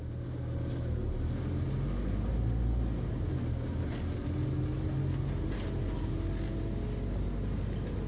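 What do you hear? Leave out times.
Scania OmniCity single-deck bus heard from inside the passenger saloon.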